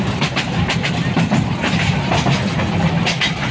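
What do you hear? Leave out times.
Moving passenger train heard from inside the carriage by an open window: a steady low rumble of the running train with frequent, irregular sharp clicks and rattles.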